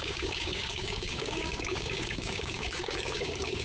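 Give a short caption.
Steady trickle and splash of water running into a shallow concrete channel, a continuous hiss dotted with small splashes.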